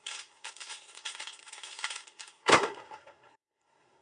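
Magnetic X-Man Bell pyraminx turned fast by hand: a quick run of clicking turns lasting about three seconds, with one louder snap about two-thirds of the way through.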